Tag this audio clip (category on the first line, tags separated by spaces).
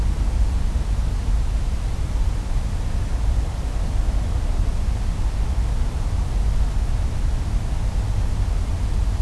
Soundscapes > Nature
field-recording raspberry-pi phenological-recording